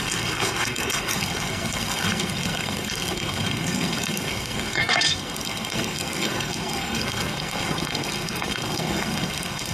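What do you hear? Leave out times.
Raw whole chicken being cut with a knife and pulled open by hand: scattered wet clicks and crackles over a steady hiss.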